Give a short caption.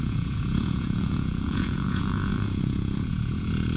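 Bosuer 250cc single-cylinder four-stroke dirt bike engine running while being ridden, its pitch rising and falling with the throttle.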